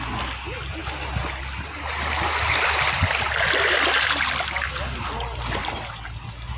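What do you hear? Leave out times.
Small sea waves lapping on a pebble beach.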